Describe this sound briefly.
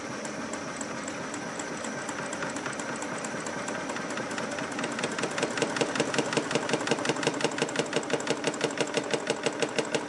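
Homemade Stirling engine running.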